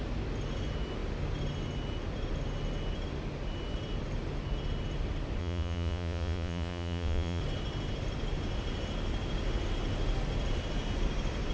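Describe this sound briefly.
Hong Kong double-decker tram running along its street track: a steady rumble from the motors and steel wheels on the rails, with road traffic around it. A faint high tone pulses steadily in the background.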